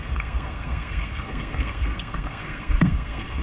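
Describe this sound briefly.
Plastic tandem kayak being paddled.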